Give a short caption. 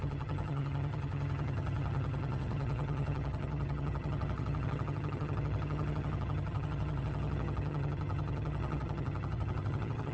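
Small outrigger fishing boat's engine running steadily with a rapid, even beat while the boat is under way.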